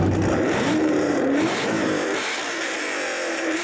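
Car engine revving, its pitch climbing and falling, with abrupt changes in the sound about half a second and two seconds in.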